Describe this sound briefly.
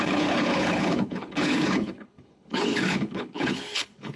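Power drill driving a hole saw through an aluminum truck-bed floor.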